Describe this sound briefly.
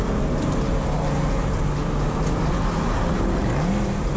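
A BMW M3's engine, heard from inside the cabin under hard acceleration.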